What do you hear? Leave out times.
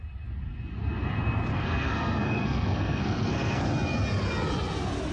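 Boeing 737 twin turbofan engines at takeoff thrust as the airliner climbs away overhead.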